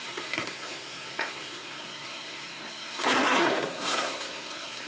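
Steady faint sizzle of peppers and onions frying in a cast iron skillet, with a few light clicks, then a little over three seconds in a loud, short metallic clatter as the oven door is opened and the wire rack holding the steak slides out, followed by a smaller clank.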